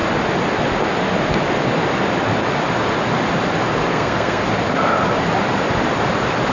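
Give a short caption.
Steady, even hiss of woodland background noise, with no distinct events in it.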